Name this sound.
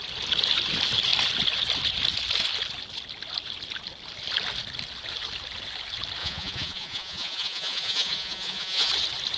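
water lapping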